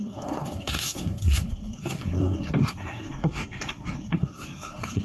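Close-miked eating: a person chewing and smacking a mouthful of spicy instant ramen noodles, with irregular wet clicks and a few short slurping smears.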